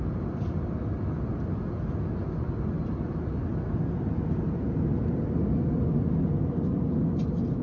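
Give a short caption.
Steady roar of an Airbus airliner's engines and airflow heard from inside the passenger cabin, slowly growing a little louder, with a few faint clicks.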